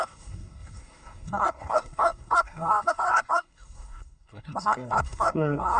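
A hand-held goose call blown in rapid bursts of loud, close honks and clucks, imitating Canada geese to bring in a passing flock. There are three runs of calling with short pauses between them.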